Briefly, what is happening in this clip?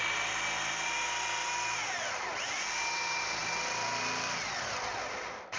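Corded electric drill with a 20 mm spade bit boring a hole through a wooden sliding wardrobe door. The motor runs steadily at high speed.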